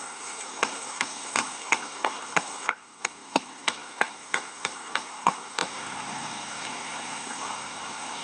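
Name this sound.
stone knocking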